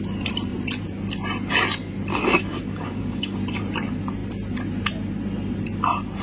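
Wet chewing and mouth smacks of a man eating spiced sheep's head meat by hand, with a few short smacks and a longer noisy stretch near the end. A steady low hum runs underneath.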